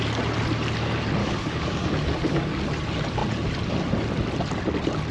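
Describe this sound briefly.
Motorboat running steadily while trolling: a low, even motor hum under rushing water and wind noise.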